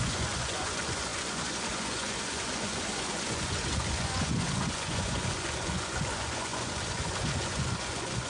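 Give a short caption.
Steady rushing hiss of water flowing through a canal lock's sluices.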